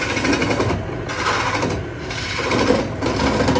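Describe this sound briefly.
Belt-driven wood lathe running with a steady motor hum while a hand chisel scrapes and cuts the spinning wooden cot leg.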